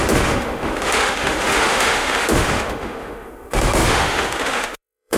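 Fireworks going off in a string of bangs, each fading out, with heavier bursts about two and a half and nearly four seconds in. The sound drops out completely for a moment about five seconds in, then the bangs resume.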